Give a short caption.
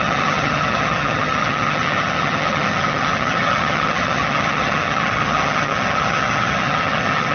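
New Holland Dabung 85 tractor running at a steady speed while it drives a wheat thresher through its PTO, the engine and the thresher making one constant drone with a steady high hum over it, as sheaves of wheat are fed in.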